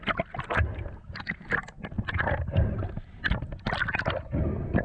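Underwater sound picked up by a diver's camera: irregular clicks and crackles with gurgling water.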